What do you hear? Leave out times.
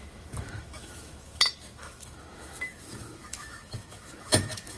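Metal suspension parts and tools clinking and clanking as a billet aluminium suspension arm is handled and lined up under the car, in irregular bursts with quieter gaps; some clinks ring briefly.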